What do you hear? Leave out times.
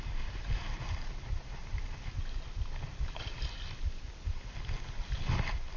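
Gusty low rumble of wind on the microphone.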